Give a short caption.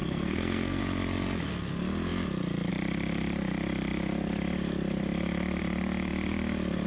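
250cc enduro motorcycle engine running steadily under way.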